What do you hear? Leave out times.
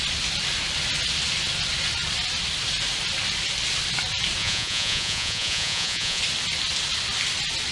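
Steady rain falling on trees and foliage: an even, unbroken hiss with a low rumble underneath.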